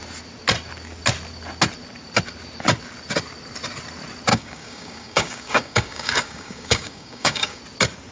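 Small grub hoe (enxadão) chopping into red clay soil while a footing hole is dug. The blade strikes and breaks up clods in a run of sharp, irregular hits, about two a second.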